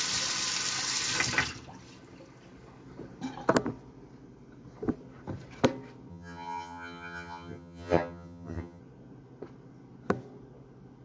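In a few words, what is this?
water tap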